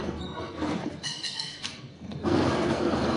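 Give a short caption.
Automatic rotary star-wheel bottle-capping machine running.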